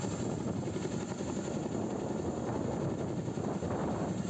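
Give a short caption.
Boeing Vertol 234 Chinook tandem-rotor helicopter hovering overhead, its rotors beating steadily and loudly.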